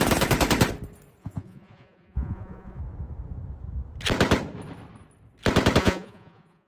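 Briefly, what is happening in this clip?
Johnson M1941 light machine gun in .30-06 firing on full automatic in short bursts: seven bursts in all.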